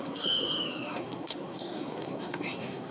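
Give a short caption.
A few sharp clicks and knocks of small twig wall sections being set and pressed onto a wooden board.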